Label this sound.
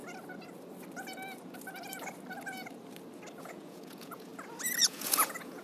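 animal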